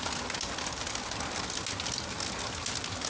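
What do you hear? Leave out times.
Wood campfire crackling.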